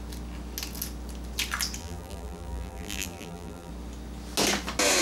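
A few faint clicks of an eggshell being handled, then an egg cracked sharply on the rim of a stand mixer's bowl about four and a half seconds in. Half a second later the stand mixer starts up, beating the egg into the cake batter.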